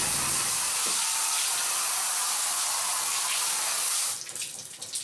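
Garden hose spray nozzle showering water onto a concrete countertop: a steady hiss of spray splashing on the wet surface, dying away about four seconds in.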